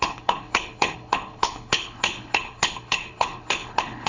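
Hammer tapping the magneto flywheel of a Solex 3800 engine gently and steadily onto the tapered end of the crankshaft to seat it. About three or four light taps a second, each with a short metallic ring.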